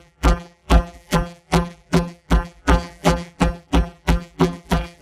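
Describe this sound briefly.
Metal meat mallet pounding a slice of pork loin through a plastic freezer bag on a wooden cutting board.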